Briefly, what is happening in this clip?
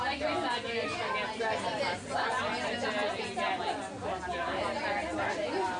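Many people talking at once at several tables: a steady chatter of overlapping conversations in which no single voice stands out.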